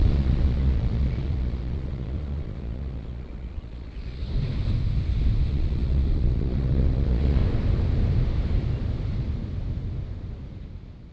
Nantian, Daren Township, Taitung County - Morning seaside
Morning seaside, Bird call, Sound of the waves
28 March 2018, ~08:00